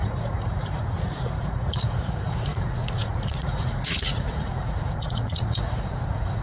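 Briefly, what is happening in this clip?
Dry twigs and tinder being handled to build and light a small fire: scattered crisp snaps and clicks.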